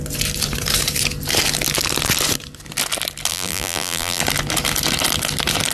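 Thin clear plastic bag crinkling and rustling as it is handled and pulled open, with one sharp click about two seconds in.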